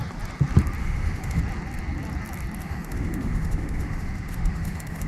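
Fishing reel being wound steadily during a retrieve: a faint crackly whir with small ticks, which stops near the end.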